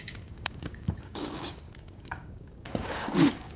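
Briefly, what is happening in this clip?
Handling noise of a cardboard shipping box being cut open and unpacked: taps, clicks and cardboard scraping, with a few longer tearing or scraping stretches.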